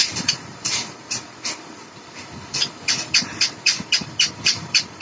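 A pet green parakeet flapping its wings hard while perched in its cage: quick rhythmic whooshes, about four or five a second, in two bouts with a short pause about one and a half seconds in.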